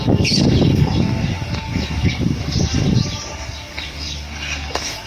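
Small birds chirping rapidly and repeatedly in the background, short falling chirps over and over. During the first three seconds a louder jumble of low knocks and rustling lies under them, with a sharp brighter burst about half a second in.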